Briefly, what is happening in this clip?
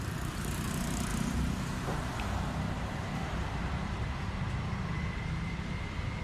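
Steady road traffic noise, the continuous low rumble of passing vehicles.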